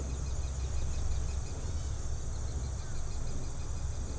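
Insects trilling steadily in a high register, over a low steady rumble.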